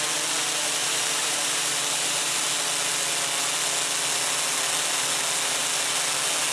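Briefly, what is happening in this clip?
Steady drone and whine of a Koax-Quadro X8 multicopter's eight motors and propellers, recorded by the camera it carries. Several steady tones over a dense hiss, unchanging in pitch and level throughout.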